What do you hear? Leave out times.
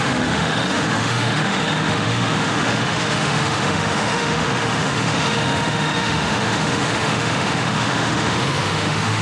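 Old Euclid R15 rear dump truck's Rolls-Royce diesel engine running as the truck drives slowly past, with other earthmoving machines working behind it.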